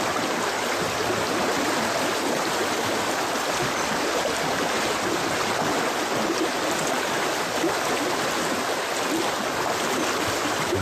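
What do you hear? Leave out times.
Shallow river running steadily over a stony bed, an even rushing of water.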